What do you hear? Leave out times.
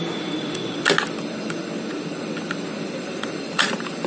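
Two sharp clicks.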